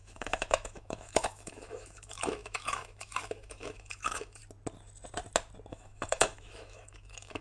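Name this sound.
ice crunching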